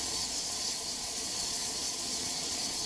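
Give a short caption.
Steam hissing loudly and steadily from the standing BR Standard Class 9F 2-10-0 steam locomotive 92203, a strong high hiss with faint steady whistling tones running through it.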